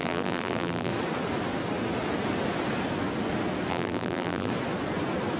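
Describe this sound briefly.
A river in full flood, brown floodwater rushing past in a steady, loud, unbroken roar.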